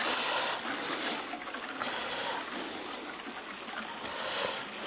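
Water pouring steadily from a 12-litre watering can, a little louder at first.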